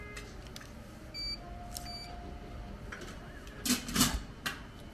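Cup-drink vending machine beeping twice as it reads a paper drink ticket's barcode, over a steady low hum. About three and a half seconds in comes a short, loud clatter of several quick hits.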